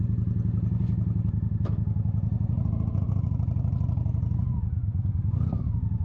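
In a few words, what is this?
motorcycle engine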